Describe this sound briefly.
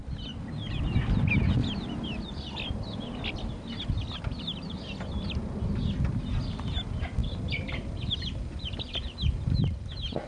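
Young chickens peeping over and over in many short, high, downward-sliding calls. Bursts of low rumble come and go beneath them.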